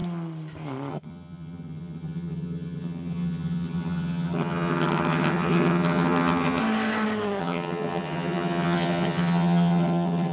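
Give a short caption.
Rally cars at full throttle passing one after another on a gravel stage, with engine revs climbing and dropping through gear changes and lifts.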